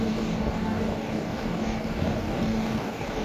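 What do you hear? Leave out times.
Engine and road noise of a moving vehicle heard from inside, steady throughout.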